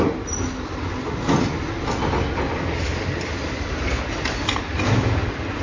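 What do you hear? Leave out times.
Metal shovel blades digging into dry, stony earth.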